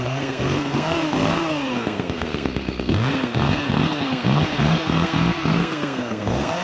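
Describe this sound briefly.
Two-stroke chainsaw revving up and down again and again, its pitch rising and falling with each blip of the throttle.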